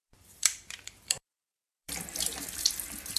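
Water poured from a glass bottle into a drinking glass, heard as two short spells of about a second each. There are a few sharp glassy clinks in the first spell, and each spell cuts off abruptly.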